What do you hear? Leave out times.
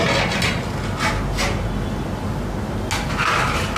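Metal parts of a CNC router leg kit clanking and knocking as a long black metal bracket is handled and fitted against the leg frame and controller mount tray: a string of irregular clanks and taps.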